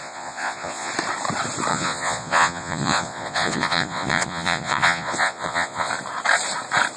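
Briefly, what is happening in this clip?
Two Boston terriers making excited dog noises as they play rough with a large inflatable ball, over a dense, irregular run of quick scuffling sounds.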